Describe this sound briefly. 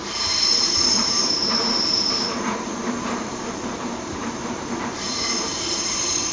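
Steel wheels of an electric suburban train squealing against the rails while the carriage runs on.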